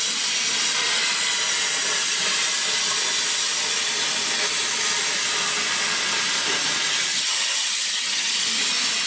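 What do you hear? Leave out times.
CNC plasma cutting torch cutting a square metal tube: a steady hiss of the plasma arc and its gas jet.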